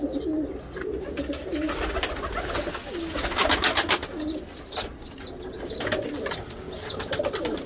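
Many domestic pigeons cooing together in a loft, a continuous low warbling, with a quick run of sharp claps about three and a half seconds in.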